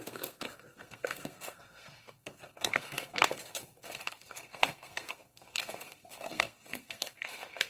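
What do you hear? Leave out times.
Sheet of origami paper crinkling and crackling irregularly as fingers open out, squash and press its folded layers into shape.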